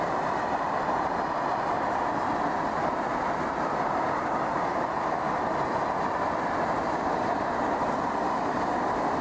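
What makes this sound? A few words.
freight train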